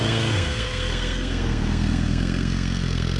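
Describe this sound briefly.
2020 BMW S1000RR inline-four idling through a titanium full-race exhaust with its dB Killer insert fitted.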